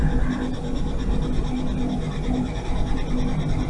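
Caran d'Ache Luminance wax-based coloured pencil shading a swatch on paper: faint, steady scratching of the lead across the paper.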